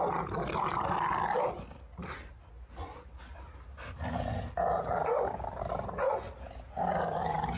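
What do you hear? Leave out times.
American bully dogs growling over and over as they tug on a rope toy between them, in play.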